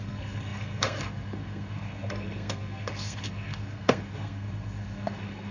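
Steel spoons clinking against stainless-steel food trays as chutney and fillings are scooped, with sharp clinks about one second and four seconds in, over a steady low hum and faint background chatter.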